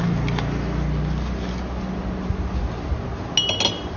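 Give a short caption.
A plastic instant-coffee pouch crinkling as it is handled while a metal spoon scoops coffee from it, with scattered clicks and taps.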